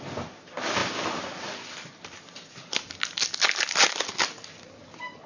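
Foil wrapper of a 2011 Panini Totally Certified football card pack crinkling irregularly as it is handled and torn open.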